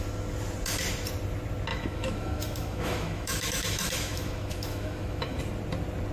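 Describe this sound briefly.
Sharp clicks and clinks of hard, metallic-sounding objects: a few single knocks.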